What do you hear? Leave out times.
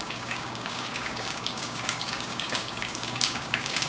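Gond (edible gum) frying in hot ghee in a nonstick pan: a steady sizzle and bubbling.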